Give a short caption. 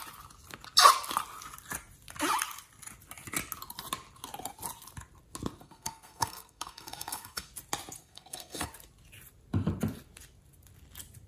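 Hands squishing and stretching clear slime, making irregular sticky crackles, clicks and pops.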